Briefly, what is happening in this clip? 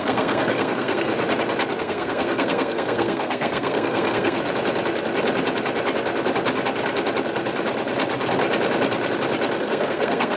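Brother NV2600 computerized embroidery machine stitching fast.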